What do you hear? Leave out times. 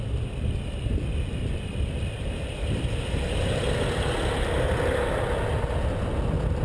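Road traffic heard from a moving bicycle, with cars and trucks passing in the next lane over a steady low rumble of wind on the microphone.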